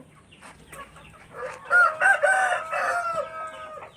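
A rooster crows once, starting a little under two seconds in: a drawn-out call of about two seconds that trails off at the end.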